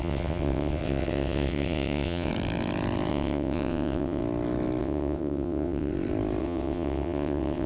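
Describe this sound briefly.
Small single-cylinder four-stroke pit bike engines (Kawasaki KLX110s) running and revving on a dirt trail ride, their pitch rising and falling with the throttle, over a steady low rumble.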